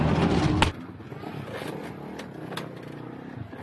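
Loud rustling and knocking that stops abruptly about a second in, followed by a quieter stretch with a faint motorcycle engine running and scattered clicks.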